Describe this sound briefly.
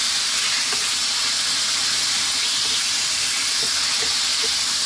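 Marinated pork belly cubes sizzling steadily in hot oil in a frying pan, with a wooden spatula stirring and scraping them now and then.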